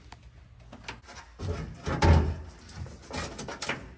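Scattered knocks and clatters from hands working on the car, with one heavier thump a little over one and a half seconds in.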